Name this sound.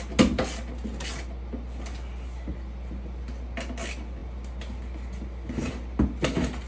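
furniture assembly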